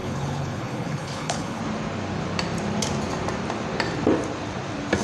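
Wooden spatula tapping and knocking against a non-stick pot as ground onion is put into hot oil: about five sharp clicks, the loudest a little past four seconds, over a faint steady hiss.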